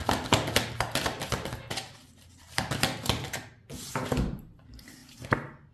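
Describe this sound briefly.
Tarot cards being handled on a table.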